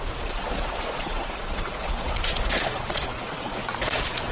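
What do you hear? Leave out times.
Sea waves washing on a shore.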